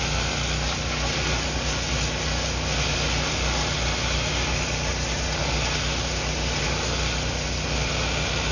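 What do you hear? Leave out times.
Pressure washer running steadily, its water jet hissing against the stonework, the spray noise swelling and fading in patches as the wand moves over the surface.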